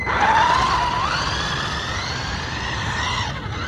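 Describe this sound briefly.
WLtoys A959B four-wheel-drive RC buggy's electric motor and drivetrain whining.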